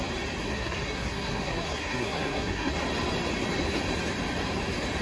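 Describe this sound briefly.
Norfolk Southern rock train's loaded aggregate cars rolling steadily past: a continuous rumble and rattle of steel wheels on the rails, with some clickety-clack over the joints.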